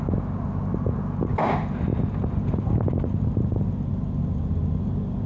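Manchester Metrolink tram running, heard from inside the car: a steady low hum with scattered knocks and rattles, and a brief loud rush of noise about one and a half seconds in.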